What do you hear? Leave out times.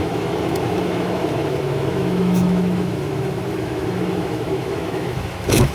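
Steady road and engine noise from inside a moving car, played back sped up.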